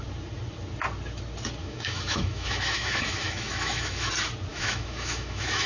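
A few light clicks and taps as a plastic oil bottle is squeezed and set down, then faint rubbing of a paper towel wiping finishing oil over a wooden mallet head.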